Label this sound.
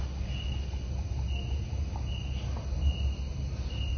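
cricket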